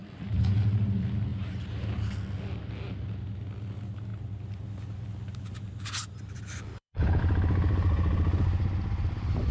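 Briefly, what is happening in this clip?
Royal Enfield Himalayan's single-cylinder engine running steadily as the motorcycle is ridden.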